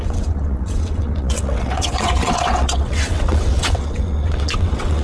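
Soda sipped through a straw from a fast-food cup: small wet slurps and clicks, busiest about one and a half to two and a half seconds in, over a steady low hum.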